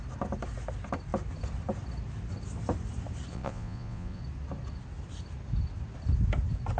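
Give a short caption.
Plastic engine cover on a Chevy Captiva 2.4 L Ecotec being pressed and seated by hand: scattered plastic clicks and knocks.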